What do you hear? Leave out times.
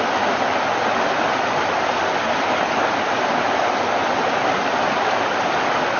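Steady rush of a river flowing over a stony bed.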